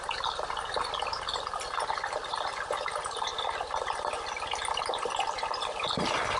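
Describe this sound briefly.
Water of a small stream trickling and running steadily, with a few knocks along the way.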